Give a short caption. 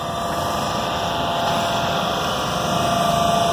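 Hydraulic power pack of an alligator scrap shear, an electric motor driving the hydraulic pump, running steadily with a faint whine.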